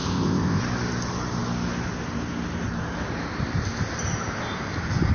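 A motor vehicle's engine hum, one steady pitch that fades away over the first half, leaving faint outdoor wind noise.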